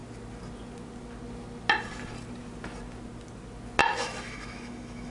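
Wooden spoon scraping the last of a thick pudding filling out of a tipped metal saucepan, with two sharp knocks of the spoon against the pan about two seconds apart. A steady low hum runs underneath.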